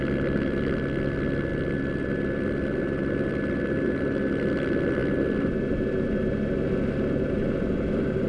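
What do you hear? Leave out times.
Steady drone of a helicopter's turbine engine and rotor with a constant high whine, unchanged throughout, heard from on board the aircraft.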